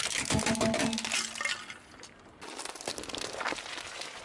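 Hard plastic toy monster truck cracking and snapping apart under a car tyre, a quick run of sharp breaking sounds in the first two seconds, followed by a second, quieter spell of crackling crunches.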